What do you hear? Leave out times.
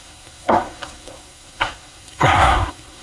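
Spanner work on a motorcycle's chain adjuster bolt: a few separate sharp metallic clicks and knocks as the tool is handled and fitted.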